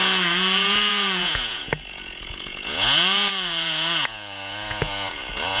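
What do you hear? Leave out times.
Small top-handle chainsaw running at high revs, its pitch repeatedly dipping and recovering as it bites into a coconut palm trunk.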